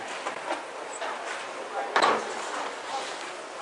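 Bowling alley background noise, with one short, sharp clattering knock about two seconds in.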